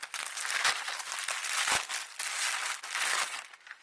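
Parcel packaging and an anti-static shielding bag crinkling and rustling as they are opened and handled, with two sharp cracks about one and two seconds in.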